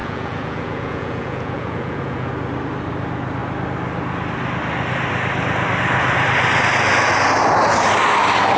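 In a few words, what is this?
train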